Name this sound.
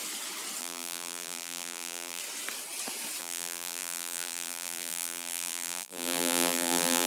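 stream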